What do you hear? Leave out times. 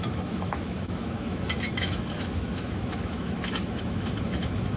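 Light, scattered metal clicks and ticks from hardware being handled by hand at a truck's walking beam end, over a steady low hum.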